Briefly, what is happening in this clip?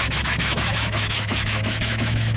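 Dried body filler on a Nuffield tractor bonnet being sanded down.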